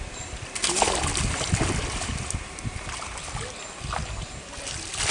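Pond water splashing and dripping as a cast net is hauled out of the water by hand, with splashes about a second in and again near the end.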